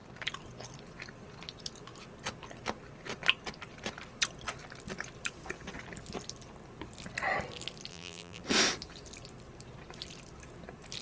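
Close-miked chewing of a pickle slice: soft, scattered small crunches and wet mouth clicks. About eight and a half seconds in comes one brief, louder noise.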